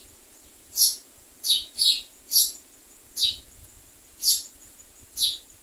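Nestling birds giving short, high begging chirps, roughly one a second, each falling in pitch.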